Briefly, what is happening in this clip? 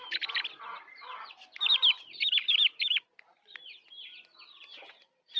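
Ovior (opior) white-eye singing.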